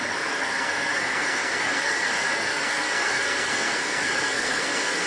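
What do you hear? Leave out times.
The Handley Page Victor's Rolls-Royce Conway jet engines running, heard inside the cockpit: a dense rushing noise with a steady high whine.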